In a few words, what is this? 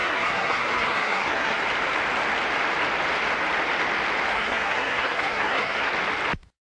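applause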